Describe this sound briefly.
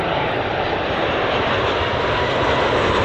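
Jet engines of an Airbus A330-200 airliner passing by at low height.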